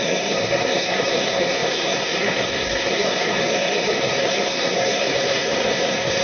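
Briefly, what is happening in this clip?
Hot water and steam rushing out of a Rocket Cellini Premium Plus heat-exchanger espresso machine's boiler through an opened valve: a steady hiss that does not let up. The boiler's own pressure, from being at full temperature, is forcing the water out as it drains.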